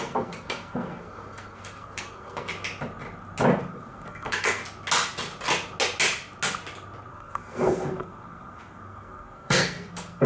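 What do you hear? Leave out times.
Plastic floppy disk levering and scraping at a beer bottle's metal crown cap, making a string of irregular clicks and ticks.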